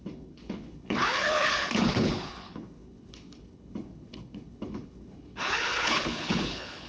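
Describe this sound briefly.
18-volt cordless drill/driver running in several short bursts as it drives the mounting screws of a wall light switch into the electrical box, the motor's pitch sliding up and down as it speeds up and slows. Sharp clicks and knocks fall between the bursts and continue after them.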